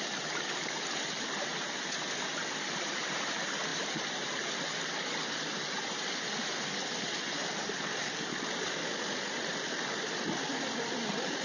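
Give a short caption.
Shallow mountain stream running over and between boulders.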